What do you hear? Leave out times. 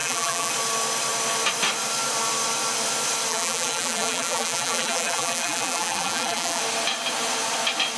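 Two-stage recycling machine running steadily: a constant machine noise with several steady tones over a hiss.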